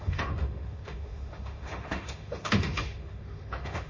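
Scattered clicks and knocks of a plastic trim frame being pulled off the inside of a Scania truck door as its clips let go, the loudest knock a little before three seconds in, over a low steady hum.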